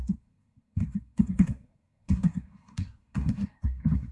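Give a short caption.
Typing on a computer keyboard: bursts of quick keystrokes separated by short pauses.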